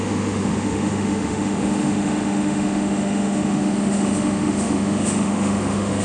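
Steady electrical hum over a light hiss, with a few faint light clicks between about four and six seconds in.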